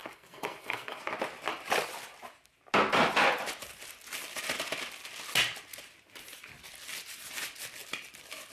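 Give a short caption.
Packaging crinkling and rustling as a vacuum accessory is pulled from its box and handled in its white protective sleeve.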